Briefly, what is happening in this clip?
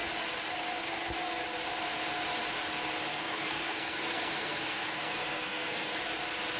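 PVC pelletizing extrusion line running: a loud, steady machine drone, motors and fans whirring, with a few steady whining tones held over a wide hiss.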